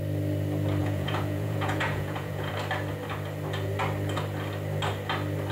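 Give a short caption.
Candy Grand'O Vita washing machine turning its drum in a wash tumble.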